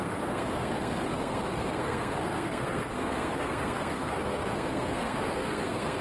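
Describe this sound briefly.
Steady, loud wind rushing over the microphone of a tandem hang glider in flight.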